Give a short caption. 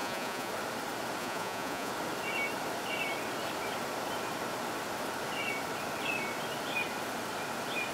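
Steady outdoor background noise with a bird's short, high chirping calls, coming in three brief clusters.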